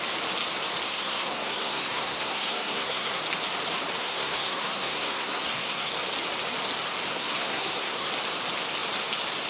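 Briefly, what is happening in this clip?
Steady rain sound: an even, unbroken hiss of falling rain, used as the cover track of a subliminal recording.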